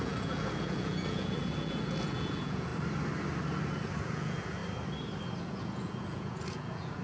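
Steady low rumble of distant road traffic, with a few faint high chirps over it and two faint clicks, about one and a half seconds in and near the end.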